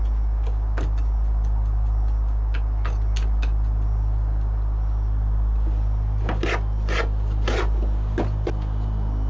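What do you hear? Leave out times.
Metal spoons scooping and scraping casting sand into a mold frame.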